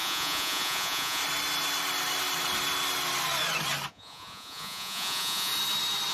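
Black & Decker 12-volt cordless drill boring a hole through a metal side-mount number-plate bracket, with a steady high whine. It runs for about four seconds, stops briefly, then starts up again and runs on.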